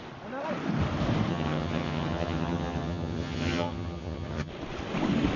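Sea waves surging and breaking against a rocky shore, a steady rushing wash with swells in level, with wind buffeting the microphone.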